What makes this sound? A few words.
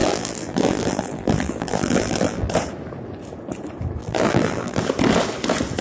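fireworks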